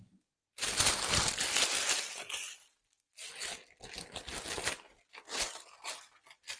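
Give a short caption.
Baking parchment rustling and crinkling as it is pulled off its roll, torn off and pressed into a baking tray, in a run of irregular bursts with short gaps between them.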